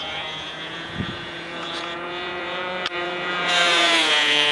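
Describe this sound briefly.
ASP 25 two-stroke nitro glow engine of an RC plane running at high throttle in flight.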